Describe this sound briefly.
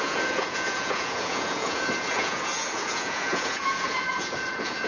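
Loaded railroad tank cars rolling past, their steel wheels clacking over the rail joints, with a thin steady high-pitched squeal from the wheels running through it.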